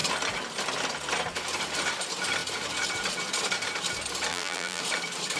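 Simex TF 1100 hydraulic drum cutter on an excavator grinding into rock: its rotating pick-studded drums give a dense, continuous crackle and rattle of chipping stone.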